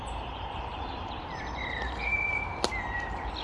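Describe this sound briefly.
Birds chirping with short gliding calls over a steady low outdoor rumble.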